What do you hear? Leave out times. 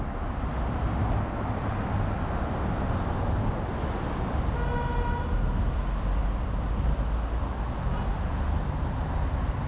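Steady city street traffic, cars and other vehicles passing.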